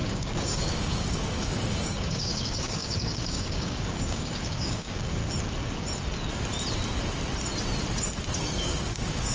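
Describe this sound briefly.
Small songbirds giving many short, high chip calls.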